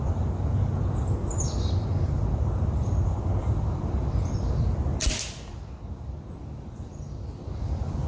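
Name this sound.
air rifle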